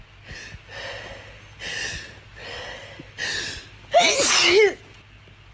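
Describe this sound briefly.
A person sneezing.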